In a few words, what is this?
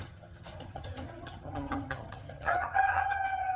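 rooster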